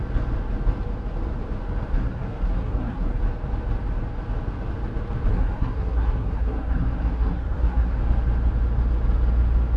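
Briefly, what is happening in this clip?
A vehicle in motion heard from on board.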